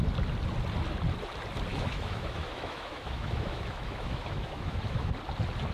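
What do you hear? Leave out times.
Gusty wind buffeting the microphone, in uneven low rumbles, over a steady rush of flowing river water.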